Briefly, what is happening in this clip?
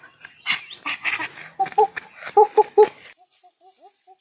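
Chickens clucking.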